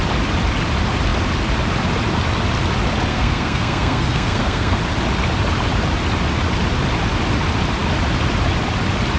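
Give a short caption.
Flowing water rushing steadily, an even unbroken rush with a deep rumble underneath.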